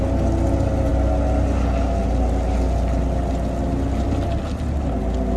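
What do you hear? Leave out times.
Volvo EW140B wheeled excavator's diesel engine running steadily as the machine drives along, a constant low hum.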